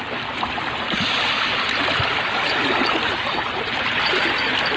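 Sea water washing against a rocky jetty: a steady rushing noise.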